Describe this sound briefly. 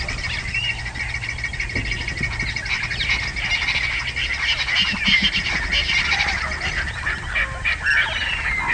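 Bush ambience of birds calling, with many short chirps and whistles.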